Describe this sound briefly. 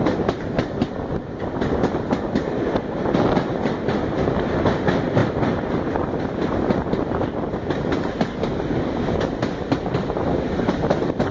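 Railway passenger carriage running along the line, heard from an open window beside it: a steady rushing rumble of the moving train with frequent sharp clacks of the wheels over the rails.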